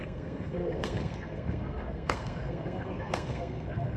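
Badminton rally: three sharp racket strikes on the shuttlecock about a second apart, the middle one loudest, over a murmur of spectators' voices.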